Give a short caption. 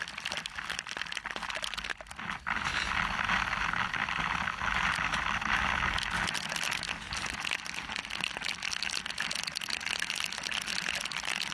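Hailstorm with large hailstones and rain pelting down, a dense crackle of countless small impacts, with wind gusting against the microphone.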